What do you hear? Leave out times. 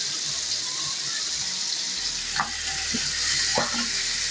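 Chicken steak frying in butter and oil in a pan.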